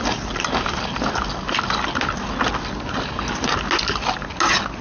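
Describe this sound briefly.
Eating sounds at a meal table: metal spoon and fork clinking and scraping on ceramic plates, with chewing, in a string of short clicks and knocks.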